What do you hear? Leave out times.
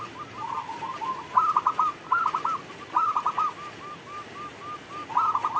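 Zebra dove (perkutut) cooing.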